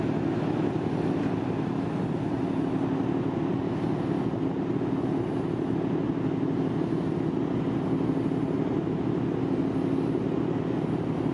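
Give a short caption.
Fujitrans RO-RO ship's diesel machinery running at the berth: a steady, unbroken low drone with a held hum in it.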